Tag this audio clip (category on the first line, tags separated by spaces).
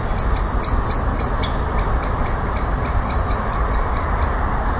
Soundscapes > Nature
soundscape raspberry-pi field-recording alice-holt-forest meadow nature phenological-recording natural-soundscape